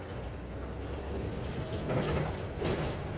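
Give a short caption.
Cabin sound of a 2018 Hyundai New Super Aerocity CNG city bus under way.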